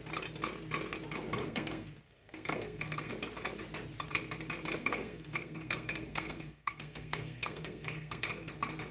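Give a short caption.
Popcorn kernels popping inside a closed aluminium pressure cooker: a dense run of irregular pops and ticks against the metal, with a few brief lulls.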